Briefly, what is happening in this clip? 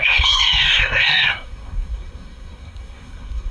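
Domestic cat meowing in loud, drawn-out calls that each rise and fall in pitch.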